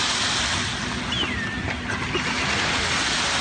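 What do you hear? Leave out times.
Small waves breaking and washing up a sandy beach: a loud, steady rush of surf.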